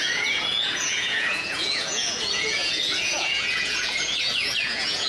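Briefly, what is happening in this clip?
Many caged white-rumped shamas (murai batu) singing at once in competition: a dense, unbroken tangle of overlapping whistled phrases, trills and chirps.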